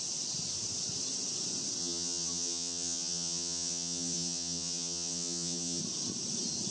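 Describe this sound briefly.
Steady high-pitched hiss of a summer cicada chorus, unbroken throughout, over a faint low rumble.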